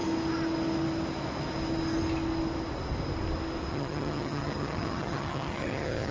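G:link light-rail tram (Bombardier Flexity 2) passing close by and running away along a curve. Its drive gives a steady hum that fades after about three seconds, over low wheel-on-rail rumble, with a thin high whine.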